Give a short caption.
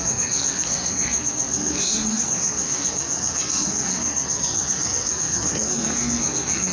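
An insect's high-pitched trill, steady and finely pulsed, holding one pitch.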